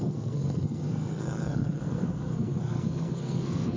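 Small 125cc motorbike engine running steadily at cruising speed, with wind rushing over the mounted microphone.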